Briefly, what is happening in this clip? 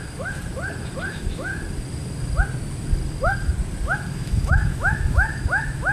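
An animal calling from the swamp.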